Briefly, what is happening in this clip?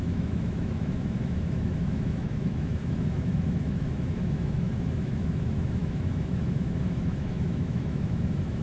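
Air conditioner running with a steady low rumble of blowing air that does not change.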